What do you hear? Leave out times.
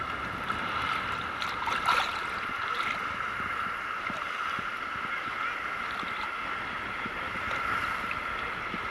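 Sea water lapping and sloshing against a waterproof camera housing riding at the surface, heard muffled, with a few short splashes.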